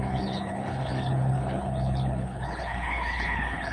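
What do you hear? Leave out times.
Chickens clucking and calling, over small birds chirping in quick, evenly repeated high notes.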